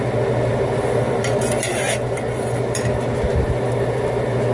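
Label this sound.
pot and spoon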